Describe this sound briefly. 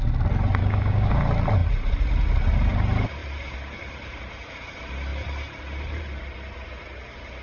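Yamaha Grizzly 700 ATV's single-cylinder engine running, muffled through a waterproof camera housing.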